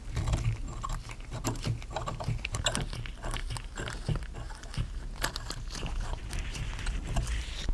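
Gritty crunching, scraping and irregular clicking of rusted metal parts being handled: the crank handle's rusty threaded rod and crank arm of an antique hand-cranked meat grinder. A rougher, longer rubbing scrape comes near the end.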